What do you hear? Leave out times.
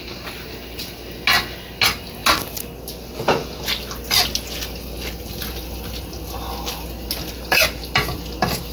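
Metal spoon clinking and knocking against a frying pan as rice noodles and vegetables are stirred: scattered sharp clinks at irregular intervals, with a few scrapes between them.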